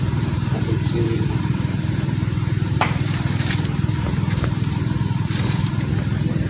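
A small engine running steadily, a low even drone with a fast pulse, and a few faint clicks over it.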